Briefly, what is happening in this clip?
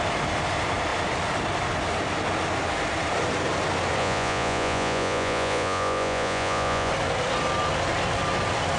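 Heavy earthmoving machinery running steadily.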